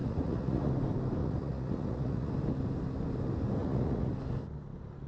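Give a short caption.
Wind buffeting a helmet-mounted camera's microphone while riding a Yamaha Vega Force i 115cc motorcycle at speed, with the engine's steady hum underneath.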